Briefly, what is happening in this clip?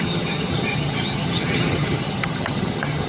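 Woodland ambience: scattered bird calls and short chirps.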